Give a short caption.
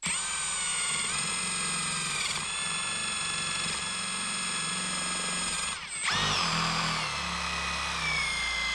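Cordless drill spinning a wire brush against a nickel-finished metal spoon lure, stripping the old paint. It is preceded by faint clicks of handling.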